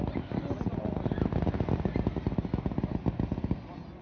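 A fireworks barrage firing in rapid succession, a dense stream of pops and crackles that cuts off shortly before the end.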